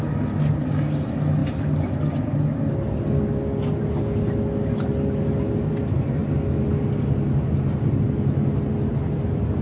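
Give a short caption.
Boat engine running with a steady low rumble.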